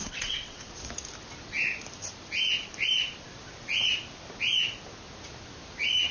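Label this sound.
cockatiel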